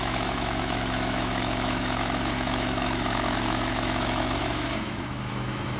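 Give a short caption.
Norwood LM29 portable bandsaw mill cutting a log: its gas engine runs steadily under load as the band blade saws through the wood.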